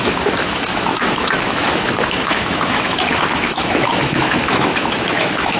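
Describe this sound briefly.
Dog licking ice cream out of a small plastic cup: a run of small irregular wet clicks and taps as its tongue works the cup.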